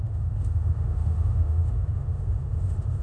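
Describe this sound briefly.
City bus heard from inside while driving: a steady low engine and road rumble with a faint whine over it, and a couple of small knocks from the body.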